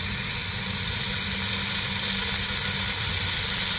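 Sliced onions, green chillies, bay leaves and whole spices sizzling in hot oil in a large pot, a loud, steady hiss as they start to fry.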